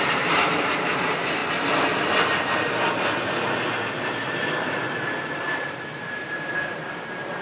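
Distant engine drone that slowly fades, its pitch gradually falling.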